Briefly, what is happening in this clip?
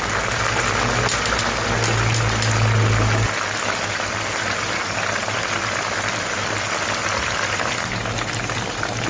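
Two whole fish deep-frying in hot oil in a wok: a steady, crackling sizzle. A few sharp clicks of metal tongs turning the fish come now and then.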